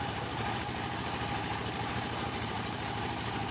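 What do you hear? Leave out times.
Paddy thresher running, driven by a small single-cylinder diesel engine: a steady fast engine chug under a steady whine from the spinning threshing drum as rice stalks are fed in.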